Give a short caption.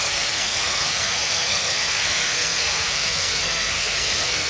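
NSWGR 59 class steam locomotive 5917 blowing off steam.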